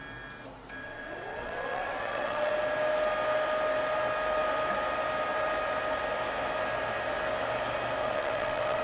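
Creality HALOT-ONE resin 3D printer starting a print: about half a second in, a whine climbs in pitch over about two seconds, then holds steady, with a faint constant high tone under it.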